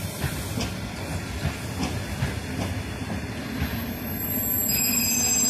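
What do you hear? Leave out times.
Works train of track-maintenance machines rolling past, its wheels clattering and knocking over the rails.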